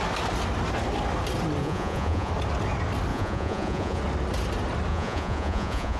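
Steady street traffic noise with a low rumble, with a few light clicks of steel tongs against a perforated steel tray as jalebis are picked up.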